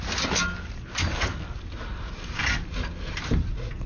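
Metal parts being handled inside a fan coil unit cabinet: a few irregular scrapes and clunks over a low rumble.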